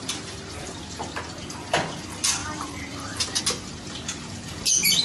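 Caged birds giving short, sharp chirps scattered through, the loudest a quick run of high chirps about four and a half seconds in, with a few light knocks as a cloth cage cover is handled.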